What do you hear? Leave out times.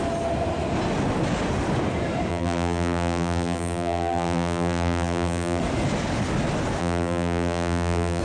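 Freight train's autorack cars rolling past: a loud, steady roar of steel wheels on rail, with thin squealing wheel tones coming and going over it.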